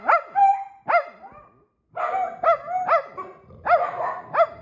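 Dog barking in quick runs of short, high, rising-and-falling barks, with a brief pause about two seconds in. The barking is excitement at being asked if it is ready to eat.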